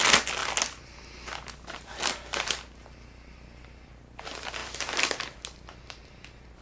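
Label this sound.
snack bag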